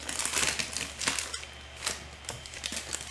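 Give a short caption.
Trading card pack wrappers being torn open and crinkled by hand, in a string of short, irregular rustles.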